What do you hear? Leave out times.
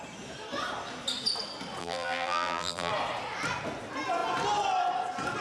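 Basketball dribbled on a hardwood gym floor, among shouting voices of players and spectators, all echoing around the gymnasium.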